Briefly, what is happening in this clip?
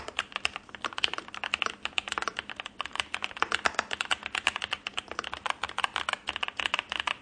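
Typing sound test on a Yunzii IF98 gasket-mounted mechanical keyboard, stock, with factory pre-lubed Gateron G Pro switches and thick PBT keycaps. Fast runs of key clacks, broken by short pauses now and then.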